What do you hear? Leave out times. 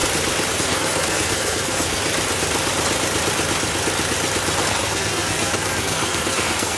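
Engine of a small borehole drilling rig running steadily at constant speed with a fast, even beat, as the rig drills out sand.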